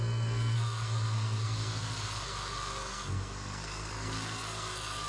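Bench grinder running with a steady motor hum while a Ford 400 exhaust valve is held against the wheel to clean the carbon off it. The level drops about half a second in, and there is a brief low thump about three seconds in.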